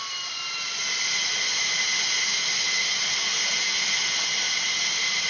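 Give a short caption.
F-15E Strike Eagle's Pratt & Whitney F100 turbofan engines running at idle, a steady high whine made of several tones.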